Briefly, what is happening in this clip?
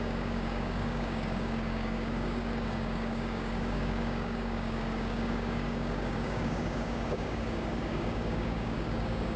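Branson 5025C tractor's diesel engine running at a steady speed while it powers the hydraulic timber crane loading logs.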